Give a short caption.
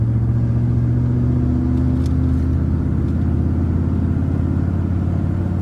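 A 1996 Ford F-350's 7.5-litre (460) big-block V8, heard from inside the cab as the truck pulls away and gathers speed.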